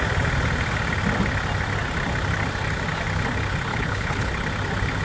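Off-road 4x4 vehicle's engine idling steadily with a low, even hum.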